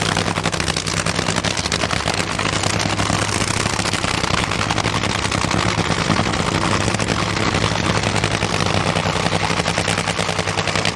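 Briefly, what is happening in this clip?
Supercharged nitromethane drag-racing V8 running at a steady idle, its pitch unchanging with no revs.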